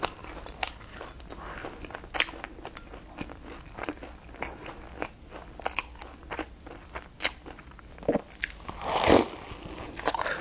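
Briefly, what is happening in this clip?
Close-up mouth sounds of a person biting and chewing a crispy fried pastry: a steady run of irregular crisp crackles, with a few louder crunchy bites.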